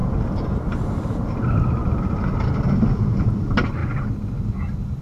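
Road noise of a car driving, heard from inside the vehicle on dashboard footage: a steady low rumble that starts suddenly just after the beginning, with one sharp click about three and a half seconds in.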